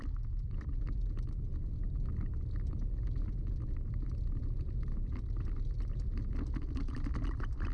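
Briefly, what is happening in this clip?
Chevrolet Colorado ZR2 pickup driving on a gravel dirt road, heard from inside the cab: a steady low rumble of tyres and engine, with many small clicks and rattles from the gravel and the truck.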